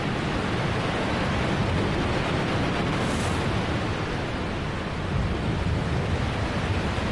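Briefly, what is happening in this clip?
Steady rushing noise of falling water, with no clear tone.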